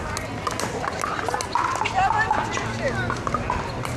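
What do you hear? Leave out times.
Irregular sharp pops of pickleball paddles hitting balls on the surrounding courts, over voices of players and onlookers talking.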